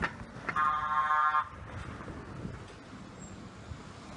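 A horn sounds once, one steady toot lasting just under a second, shortly after a sharp knock, over steady wind and engine noise.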